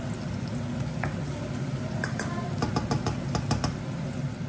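Black plastic spatula stirring chopped onions frying in a nonstick wok, with a quick run of sharp clicks as the spatula knocks and scrapes against the pan in the middle. A steady low hum and a faint sizzle run underneath.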